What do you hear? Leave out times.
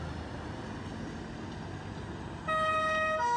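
Airbus H145 air ambulance helicopter hovering and descending low.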